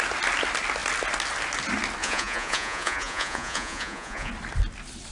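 An audience applauding, many hands clapping together. The applause thins out over the last couple of seconds and stops just before the end, with one low thump shortly before it dies away.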